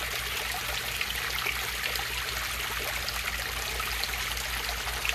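Water from a pond fountain spraying and splashing steadily onto the surface of a koi pond, with a low hum underneath.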